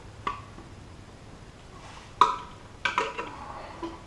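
Sharp clinks and taps of bolt hardware and tools against a porcelain toilet tank while its tank-to-bowl bolts are tightened: one clink about half a second in, the loudest a little past the middle, then a quick run of smaller ones.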